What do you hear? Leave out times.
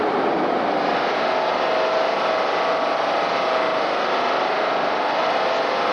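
Automatic polishing machine's motor-driven wheel spinning against a tubular metal seat frame: a steady machine hiss with a faint motor whine.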